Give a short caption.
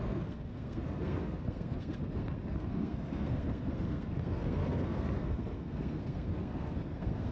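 Storm wind gusting against a Soulo BL tent, heard from inside: a loud, unbroken rushing that swells and eases with each gust as the fabric is buffeted.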